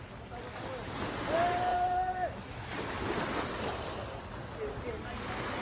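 Small waves washing onto a sandy shore, with wind buffeting the microphone. About one and a half seconds in, a person's voice calls out once, held for about a second.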